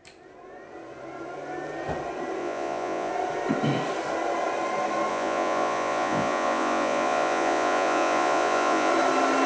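Handheld induction bolt heater used as a cartridge-case neck annealer, switched on with a click. It runs for about ten seconds as a rising rush with several thin whines that climb slowly in pitch, then shuts off on its 10-second timer and dies away.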